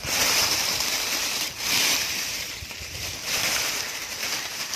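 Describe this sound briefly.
Dry grass stems and fallen leaves rustling and crackling as a hand pushes through and parts them, in several swells with a few snaps.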